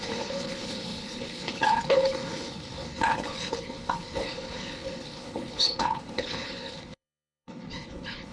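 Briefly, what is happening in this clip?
Potato cubes frying in hot oil in a pan, with a utensil clicking against the pan as they are stirred.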